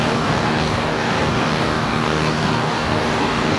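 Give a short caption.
CGS Hawk ultralight's engine and propeller running at steady, unchanging power, with a constant rush of air noise over it.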